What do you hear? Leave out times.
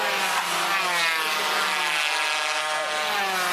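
Superkarts' high-revving 250cc two-stroke engines racing past, several engine notes overlapping. Their pitch falls and climbs again over and over as the karts brake, shift and accelerate through the corners.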